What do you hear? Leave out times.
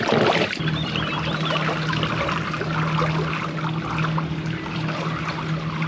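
Inflatable boat pulling away from the bank across the water: splashing.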